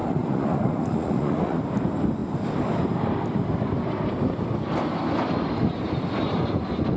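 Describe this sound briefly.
Aero L-39 Albatros jet trainers' turbofan engines, loud and steady as the formation flies past.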